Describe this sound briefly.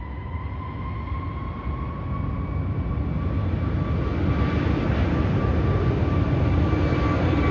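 Airbus A320neo jet engines on the takeoff roll, spooling up to takeoff power.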